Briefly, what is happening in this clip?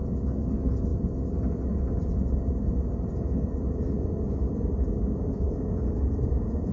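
Steady low rumble of a KTX high-speed train running at speed, heard from inside the passenger cabin.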